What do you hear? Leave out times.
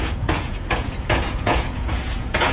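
Shawarma knife and flat scraper clinking and scraping against a vertical rotisserie's steel spit and stainless-steel drip tray as meat is carved off.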